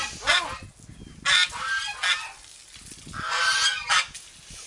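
Geese honking: several loud, repeated calls in bouts.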